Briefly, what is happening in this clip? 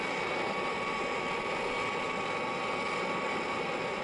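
Brass gas torch burning steadily, its flame on a small crucible to melt down silver powder into a bead. A steady whistle runs through the flame's rush.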